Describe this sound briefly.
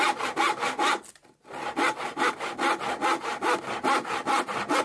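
Hand saw cutting through plywood: quick, even back-and-forth rasping strokes in several runs, broken by short pauses.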